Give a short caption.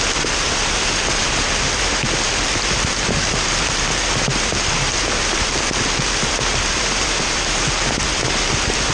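Light rain pattering on forest leaves: a soft steady hiss with scattered separate drops ticking at irregular moments.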